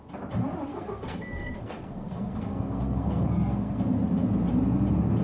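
City bus diesel engine pulling away from a stop, heard from inside the bus. Its note climbs steadily in pitch and loudness from about two and a half seconds in as the bus accelerates. A short beep sounds about one and a half seconds in, among scattered clicks and knocks.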